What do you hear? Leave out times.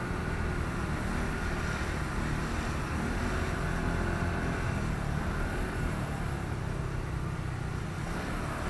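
Ride noise from a motor scooter moving slowly through wet city traffic: a steady low rumble of engine and road noise with a haze of traffic.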